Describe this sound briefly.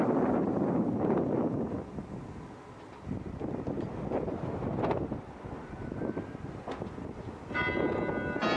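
Church bells ringing.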